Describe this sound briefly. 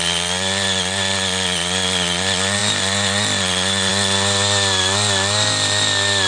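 Small engine of a CY80 walk-behind power tiller running continuously under load while ridging loosened soil, its pitch wavering up and down as the load changes.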